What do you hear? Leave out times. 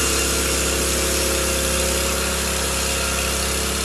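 Engine of a Norwood HD36 portable bandsaw sawmill running steadily as the saw head is pushed along a log.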